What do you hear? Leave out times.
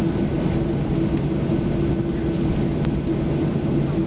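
Cabin noise inside a taxiing Boeing 737-800, its CFM56-7B turbofan engines running steadily: a constant rumble with a steady low hum.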